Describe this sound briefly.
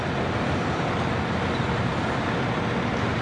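Caterpillar 345B L hydraulic excavator's diesel engine running steadily under load, loud, with a heavy low drone.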